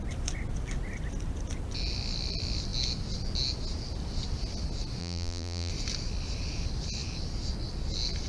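Insects shrilling steadily in a high, pulsing chorus that starts about one and a half seconds in, over the low hiss and rumble of a trail camera's microphone. Before it, a few faint clicks and short chirps.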